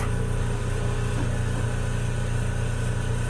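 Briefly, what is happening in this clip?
Siemens Avenio tram heard from the driver's cab: a steady electric hum with several held tones.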